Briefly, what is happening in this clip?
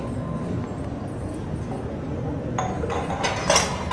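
Metal tumblers and plates clinking and knocking as they are handled and set on the floor.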